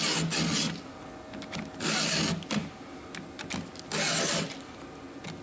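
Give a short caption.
Stihl 2-in-1 file guide pushed across the cutter teeth of a chainsaw chain.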